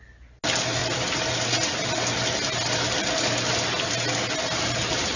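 Steady rain falling on a wooden deck, starting suddenly about half a second in after near silence.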